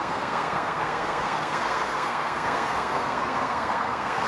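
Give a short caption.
A pair of EMD GP39-2 diesel-electric locomotives running at low speed, a steady drone of their turbocharged V12 diesel engines.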